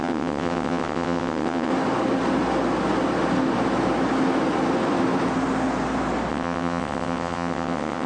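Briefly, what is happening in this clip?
Taiwan Railway DR1000-series diesel railcar's engine running at the platform: a steady, loud drone with a low hum.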